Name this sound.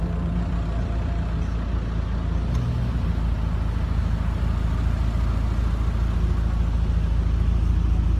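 car exhaust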